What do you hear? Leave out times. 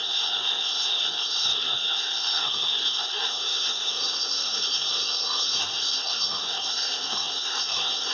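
Angle grinder with a 24-grit carbide disc grinding down a ridge on the face of a rough-sawn wooden board. It runs steadily, with a whine that dips and wavers as the disc is pressed into the wood.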